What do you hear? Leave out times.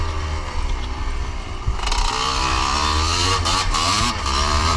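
A 1981 Yamaha YZ250 two-stroke single-cylinder motocross engine under hard riding, its revs climbing and dropping over and over through the gears, with a few brief throttle-offs.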